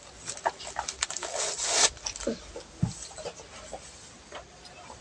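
Facial tissue being pulled from a soft plastic pop-up tissue pack and crumpled, soft rustling and crinkling that builds to a denser rustle and stops abruptly about two seconds in, followed by a few faint small rustles.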